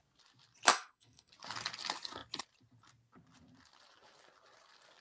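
A paper package being opened without ripping it: one sharp click about half a second in, then about a second of crunchy paper crackling, followed by faint rustling as it is handled.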